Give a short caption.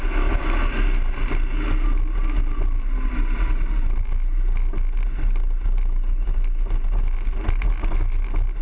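BMW R 1200 GS boxer-twin engine running steadily as the motorcycle is ridden over dirt, heard as a heavy, constant rumble.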